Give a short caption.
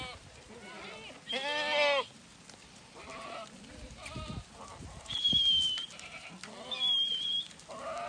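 Aradi goats bleating: about five wavering calls from the herd.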